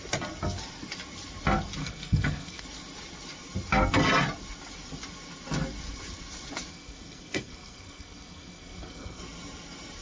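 Steady hiss from the fire and from vegetables frying on a fireman's steel shovel held in a steam locomotive's firehole, broken by scattered metal knocks and clatters. The loudest clatter comes about halfway through.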